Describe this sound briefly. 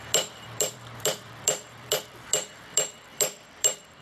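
A hand hammer tapping steel wedges and feathers (shims) set in a row of drilled holes in a bluestone slab, splitting it along the line.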